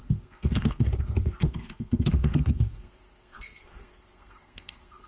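Computer keyboard being typed on: a quick run of keystrokes for about two seconds as a short message is entered, followed by a few single key clicks.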